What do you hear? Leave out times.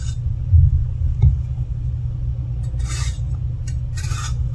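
Chinese vegetable cleaver slicing through tomato on a wooden cutting board: a few faint, short slicing swishes.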